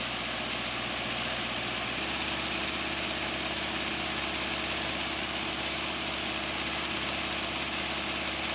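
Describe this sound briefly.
Tractor diesel engine running at a steady idle while a round bale is wrapped in film.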